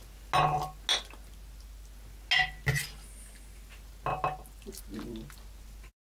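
A serving spoon clinking against the slow-cooker pot and a china bowl as stew is spooned out. Four sharp, ringing clinks come in the first three seconds, then a few softer clinks. The sound cuts off suddenly just before the end.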